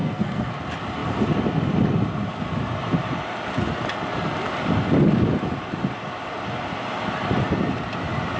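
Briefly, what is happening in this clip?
Wind buffeting the microphone in uneven gusts over the steady drone of a fire engine's engine and pump running.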